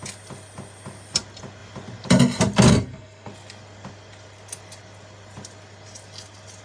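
Raw shrimp being peeled by hand over a stainless mesh colander: faint small clicks of the shells coming off. About two and a half seconds in there is a brief, loud clatter of metal as the kitchen knife is moved off the colander.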